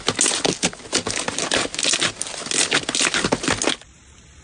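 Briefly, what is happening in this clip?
Slime being squeezed, pressed and poked by hand, crackling and popping in fast runs of small clicks.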